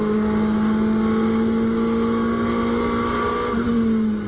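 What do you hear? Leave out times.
In-car sound of a Ferrari 488 GT3's twin-turbo V8 racing engine running at moderate, fairly steady revs. Its note dips and climbs a little several times as the car is lifted and re-accelerated, never revving out, with road and tyre noise underneath.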